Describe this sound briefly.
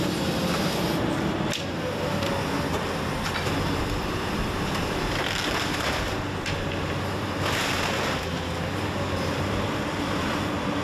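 Tracked demolition excavator running steadily, its engine and hydraulics droning while the grab pulls down a brick house, with several sharp cracks and crashes of breaking masonry and timber spread through.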